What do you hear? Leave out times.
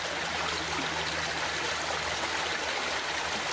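Fast-flowing forest stream running steadily, a dense even wash of water noise.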